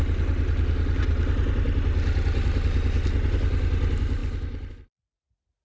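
Honda NC750X parallel-twin motorcycle engine running steadily at low revs, with an even low pulsing. It fades out about five seconds in.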